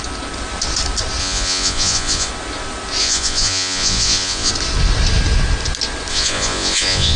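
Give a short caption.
Computer keyboard being typed on: an uneven run of key clicks as a word is entered.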